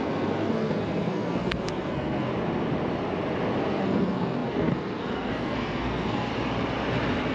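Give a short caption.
City road traffic going by.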